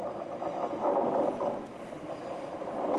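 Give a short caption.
A West Midlands Railway Class 323 electric multiple unit, two units coupled, running through the station.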